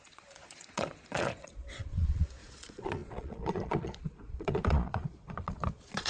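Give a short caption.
Water sloshing and splashing in irregular bursts, some with low thumps.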